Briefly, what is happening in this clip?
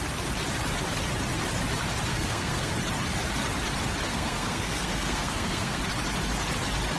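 Water from a garden water feature running in a shallow sheet over stone paving and spilling over a rocky stone edge. It makes a steady, unbroken splashing flow.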